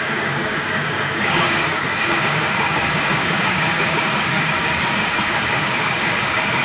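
Food processor motor running steadily while it creams butter and sugar in its bowl; the sound turns slightly brighter about one and a half seconds in.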